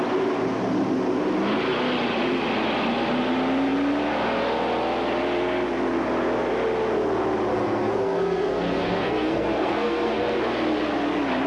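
Race car engine running hard up the hillclimb course, its pitch rising and falling several times as it climbs.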